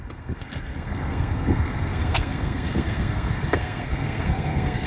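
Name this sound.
background noise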